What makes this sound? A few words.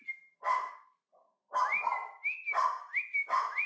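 dog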